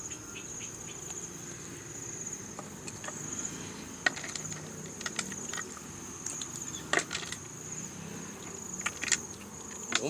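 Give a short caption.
Close eating sounds of a man eating freshwater snails and rice by hand.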